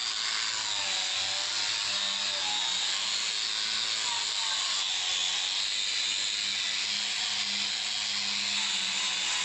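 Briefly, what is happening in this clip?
Angle grinder with an abrasive wheel running steadily against a painted metal door, scouring off old paint before repainting; its pitch wavers now and then as the wheel is pressed on and moved.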